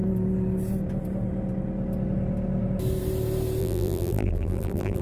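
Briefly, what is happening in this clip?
Diesel engine of a Merlo telehandler running steadily, heard from inside the cab.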